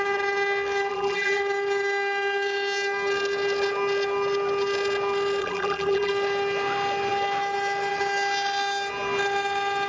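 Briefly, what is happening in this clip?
A 9018 CNC router's spindle running with a steady whine while its engraving bit cuts into wood, carving a relief.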